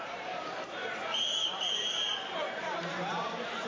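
The ring's round signal sounds twice at the start of round four, two short, even, high tones back to back about one and a half seconds in, over crowd chatter in the arena.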